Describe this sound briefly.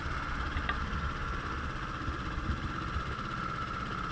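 A small boat's outboard motor running steadily, with a few light knocks.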